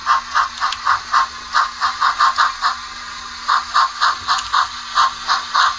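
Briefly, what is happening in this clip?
Simulated steam exhaust chuffing from an HO-scale Bachmann locomotive's DCC sound decoder.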